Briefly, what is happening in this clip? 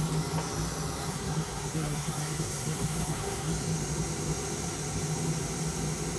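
Hot air rework station blowing steadily beneath a circuit board: a constant low fan hum with an even airy hiss, heating the solder to reflow a connector into place.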